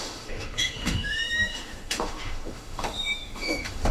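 Footsteps on a hard floor and a door being worked, with two short runs of high chirping tones, one about a second in and one near the end.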